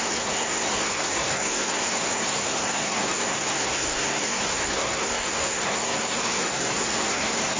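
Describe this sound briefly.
Heavy rain falling steadily, a dense even hiss.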